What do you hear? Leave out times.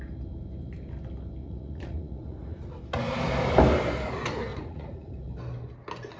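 Tableware being handled.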